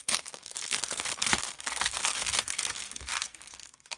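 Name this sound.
plastic packaging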